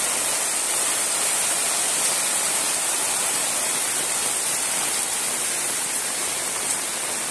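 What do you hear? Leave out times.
Heavy rain falling steadily, drops splashing on concrete and puddles.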